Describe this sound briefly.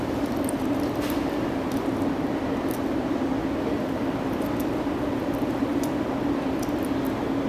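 Steady low background hum, with a few faint small clicks scattered through as a large cooked shrimp is peeled by hand.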